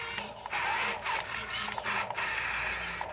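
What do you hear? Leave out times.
The small electric motors of a radio-controlled wheel loader whirring in short stop-start bursts as it drives and works its bucket.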